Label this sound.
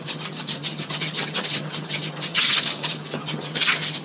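spray can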